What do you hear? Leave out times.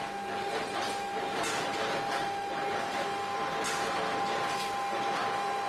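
Small desktop machine running.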